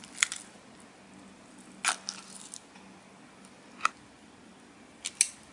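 Metal lever ice cream scoop working through thick Greek yogurt in a plastic tub: a few faint, separate scrapes and clicks, the last two close together near the end.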